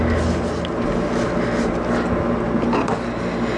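Foam ink blending tool rubbing Distress Ink over embossed cardstock, a steady scratchy scrubbing, with a single sharp click about two and a half seconds in.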